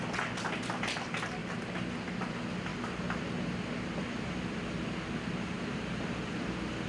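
A small audience clapping, scattered applause that dies away about one and a half seconds in, leaving a steady low hum of background noise.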